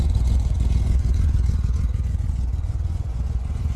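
1964 Chevrolet Corvair's air-cooled flat-six engine idling steadily shortly after a cold start, its exhaust coming through the muffler as a low, even pulsing note.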